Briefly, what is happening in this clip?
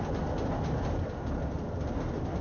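Drewry diesel railcar running along the line, heard inside its cab: a steady low engine drone with a few sharp clicks from the wheels over the track.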